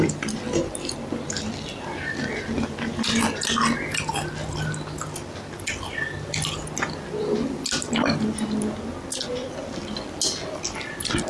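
Two people eating rice and curry by hand: quiet chewing and mouth smacks, with scattered short, sharp clicks.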